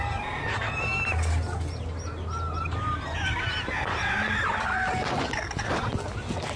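Chickens clucking and calling softly, a few short calls spread through, with a few light knocks about two-thirds of the way in.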